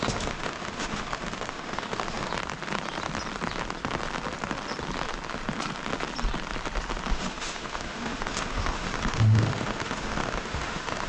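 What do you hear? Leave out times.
Steady rain falling, with many scattered sharp drop hits.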